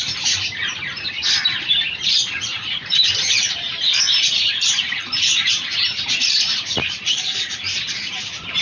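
A flock of caged peach-faced lovebirds chattering, with a dense, continuous stream of high chirps and squeaks. There is a single sharp click about seven seconds in.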